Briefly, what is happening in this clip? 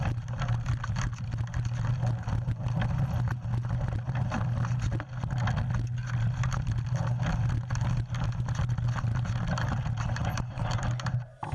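Mountain bike riding noise at speed: wind buffeting the camera's microphone over the roll of knobby tyres on a dirt trail, with frequent clicks and rattles of the bike over bumps.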